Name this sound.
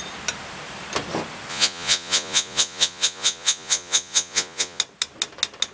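knife scraping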